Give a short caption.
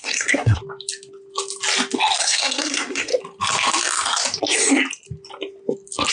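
Chewing and crunching of food close to the microphone, in short bursts with brief silent gaps between them.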